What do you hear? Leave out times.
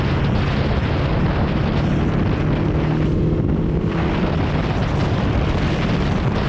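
Heavy wind buffeting on the microphone of a motorcycle at highway speed, with the engine running steadily underneath.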